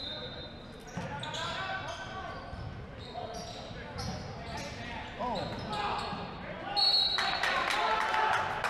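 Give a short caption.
Basketball game in a large gym: a basketball bouncing on the hardwood floor amid indistinct voices of players and onlookers, echoing in the hall.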